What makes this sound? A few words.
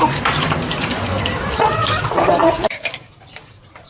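pouring water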